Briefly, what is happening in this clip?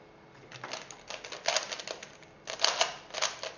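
F-II 3x3 speedcube being turned fast during a timed speedsolve.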